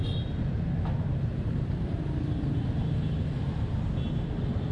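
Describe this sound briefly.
City road traffic: motorbike engines passing close by over a steady rumble, their pitch rising and falling as they go past.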